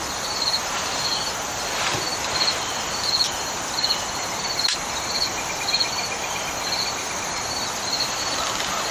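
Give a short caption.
A chirping insect outdoors.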